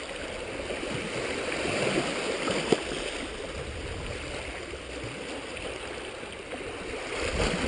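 Small sea waves lapping and washing over rocks at the water's edge, a steady rushing wash that swells briefly near the end, with one sharp click about two and a half seconds in.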